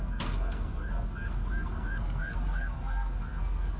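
Emergency vehicle siren in a fast yelp, rapid rising-and-falling sweeps about four a second, over a steady low rumble, with one sharp click about half a second in.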